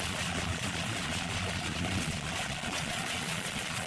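Nissan Safari's 4.2-litre TD42 turbo-diesel engine idling steadily while the truck sits bogged in mud.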